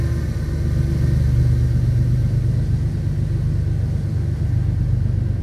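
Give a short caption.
Freight train passing close by.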